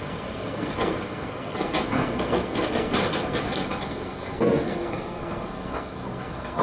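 Demolition machinery working on a building: a run of metal clanks and rattles, then two loud bangs about two seconds apart near the end, the first leaving a brief metallic ring.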